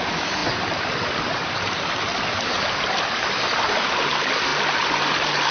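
Steady rush of water flowing over rocks in a mountain stream.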